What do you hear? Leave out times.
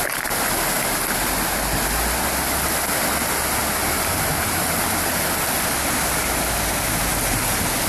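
Shallow, fast river rushing over stones: a steady hiss of running water.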